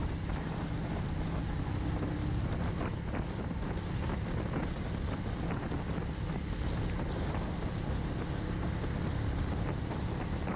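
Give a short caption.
Benelli Motobi 200 Evo's single-cylinder engine running steadily at a road cruise, with wind noise on the microphone.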